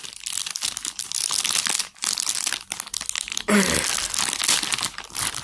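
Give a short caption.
Thin plastic Happy Meal toy packet crinkling and rustling in the hands as it is handled to be opened.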